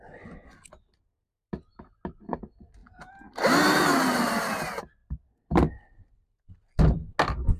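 Power drill-driver running in one burst of about a second and a half, backing a screw out of the plastic side panel of an MXR3500 inverter generator, followed by a few sharp knocks.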